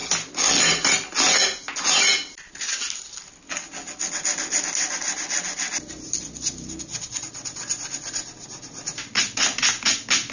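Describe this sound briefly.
Repeated abrasive rubbing strokes on wild plum wood, quick back-and-forth scratchy strokes.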